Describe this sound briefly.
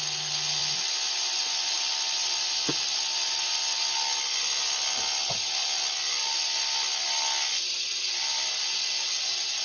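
Grizzly mini mill running a flycutter: a steady motor and spindle whine with a hiss.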